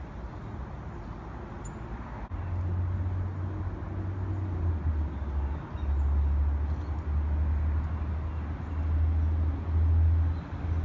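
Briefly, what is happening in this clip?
Outdoor backyard ambience.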